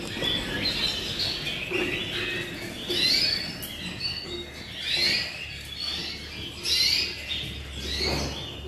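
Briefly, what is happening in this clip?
Many canaries chirping and singing, with fast repeated trills.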